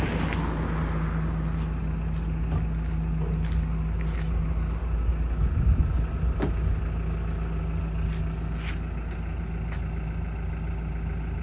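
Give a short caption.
The diesel engine of a Hyundai R170W-7A wheeled excavator idling steadily, a low drone with a few brief louder stretches.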